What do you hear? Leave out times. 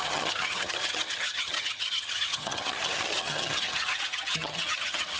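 Tap water running steadily into a stainless steel bowl as hands scrub clams under the stream.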